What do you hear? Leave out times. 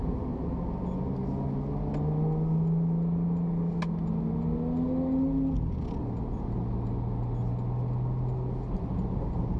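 Naturally aspirated 3.8-litre flat-six of a Porsche 911 (991) Carrera GTS heard from inside the cabin under hard track driving, the engine note climbing through the revs and dropping back at each gear change.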